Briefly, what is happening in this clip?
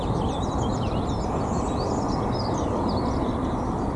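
Small birds chirping, with two quick trilled runs of notes, over a steady low background noise.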